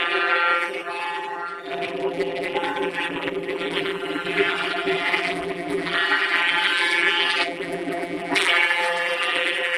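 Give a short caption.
Forge air blower running with a steady whine, driving air into the forge fire.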